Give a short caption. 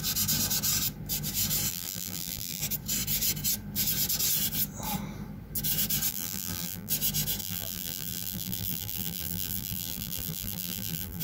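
Hand and fingers rubbing back and forth over pastel on paper, blending the colour. A steady dry rubbing with several short pauses.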